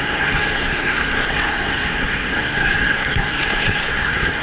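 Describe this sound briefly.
Skis sliding over fresh snow, a faint steady hiss with a few small clicks, under a faint steady whine.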